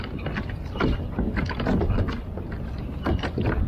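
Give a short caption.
Water lapping and slapping against a fishing kayak's hull in small, irregular knocks, over a low wind rumble on the microphone.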